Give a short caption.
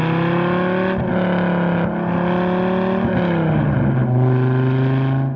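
Cammed Gen 2 Dodge Viper GTS 8.0-litre V10 with an aftermarket exhaust, driving: the engine note climbs and drops through several accelerations, with steady cruising between.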